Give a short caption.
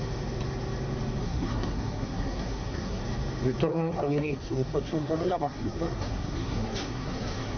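Steady low machine hum in a workshop, with people talking now and then and a few faint clicks.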